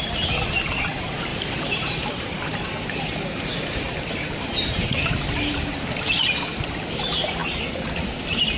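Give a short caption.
Floodwater flowing and trickling, with birds chirping throughout and a few short knocks.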